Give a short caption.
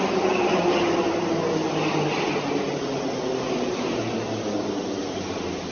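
Soviet-built metro train pulling out of an underground station. Its running noise.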